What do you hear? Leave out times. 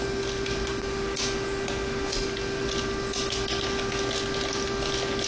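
Typing on a computer keyboard.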